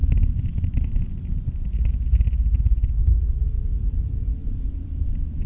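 Steady low rumble of a city bus in motion, heard from inside at the window, with faint scattered rattling clicks.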